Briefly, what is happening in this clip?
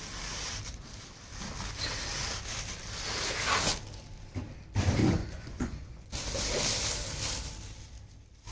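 Cardboard boxes being handled and opened.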